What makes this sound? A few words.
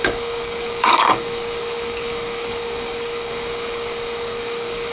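hum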